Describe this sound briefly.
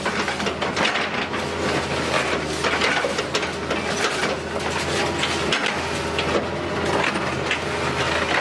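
Hydraulic concrete pulverizer on an excavator crushing concrete rubble, with frequent sharp cracks and crunches of breaking concrete. The excavator's engine hums steadily underneath.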